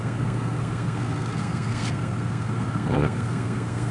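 A steady low hum with a thin, faint high tone above it, unchanging throughout, with a single short click about two seconds in.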